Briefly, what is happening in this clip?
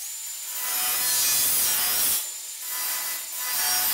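DeWalt 20V cordless angle grinder with a 4-1/2" cut-off wheel cutting notches into steel sheet.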